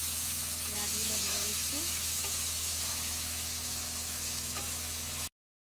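Chopped onions sizzling steadily as they fry in oil in a non-stick kadai, with a wooden spatula stirring them and now and then tapping and scraping the pan, over a steady low hum. The sound cuts off suddenly near the end.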